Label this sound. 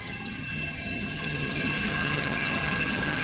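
train horn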